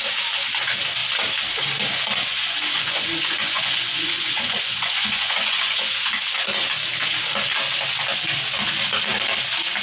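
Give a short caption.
Small puti fish deep-frying in a pan of hot oil: a steady sizzle with dense, continuous crackling.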